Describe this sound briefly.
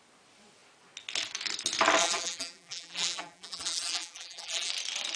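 Chain of painted wooden dominoes and bear-shaped wooden blocks toppling one after another.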